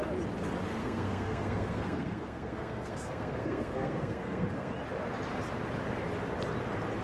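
Steady low rumble of a chemical tanker passing close by, mixed with wind buffeting the microphone. Indistinct voices can be heard in the background.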